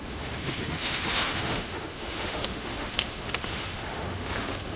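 Wind buffeting the microphone, with a rush of rustling about a second in and three sharp clicks a little past the middle.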